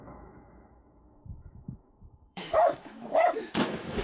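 Two short dog barks about three seconds in, followed right away by a sharp smack of a body hitting pool water as the splash begins.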